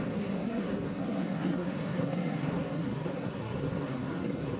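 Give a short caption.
Diesel engine of a Fiat 1380 DT tractor running steadily under heavy load while pulling a plough through deep mud.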